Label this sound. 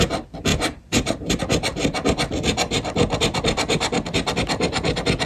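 scratch-off ticket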